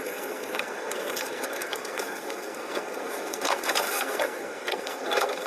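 Irregular light metallic clicks and clinks of hardware being handled while a caster wheel is fitted to a steel tool cabinet. They start about halfway through over a faint steady background hiss.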